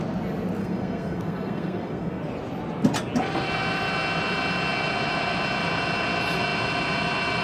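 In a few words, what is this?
pipe bender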